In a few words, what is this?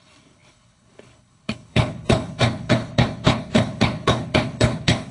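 hammer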